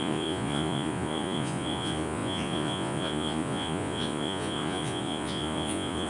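A cricket chirping in short, evenly repeated pulsed trills over a steady background hiss, with a few faint clicks.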